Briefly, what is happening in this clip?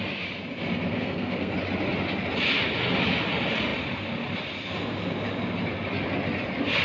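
Railway track tamping machine at work: a steady heavy machine drone.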